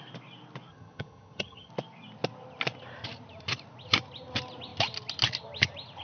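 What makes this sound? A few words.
knife on bamboo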